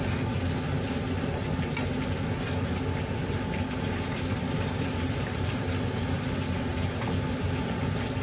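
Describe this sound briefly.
Steady sizzle of chicken karaage deep-frying in oil. Over it come occasional short clicks and knocks of a metal potato masher against a saucepan as boiled potatoes are mashed.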